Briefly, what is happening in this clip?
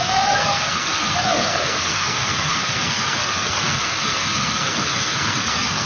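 Steady rush of the waterfall, an even hiss-like roar that never changes.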